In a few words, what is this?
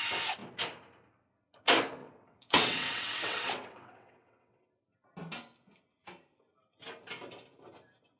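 cordless drill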